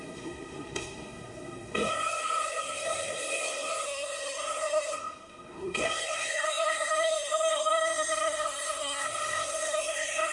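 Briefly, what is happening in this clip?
Motorized ram adjustment of a 110-ton Niagara OBI press running in two runs.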